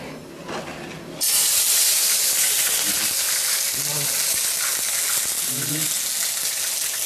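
Chopped tomatoes hitting very hot cooking oil in a frying pan: a sudden sizzle starts about a second in and keeps going steadily as the oil fries them.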